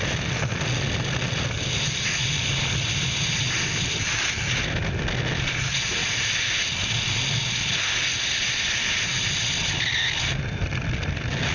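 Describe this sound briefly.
Wind roaring over a helmet-mounted action camera's microphone in skydiving freefall.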